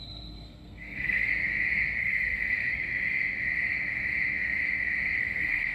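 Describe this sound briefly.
Recorded cicada and cricket calls.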